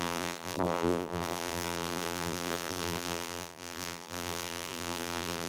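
Packaging crinkling and rustling as endives are handled and taken out, with sharper crackles about a second in and again about three seconds in.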